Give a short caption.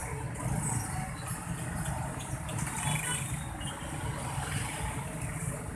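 Motorcycle engines idling and pulling away in a steady low rumble of street traffic.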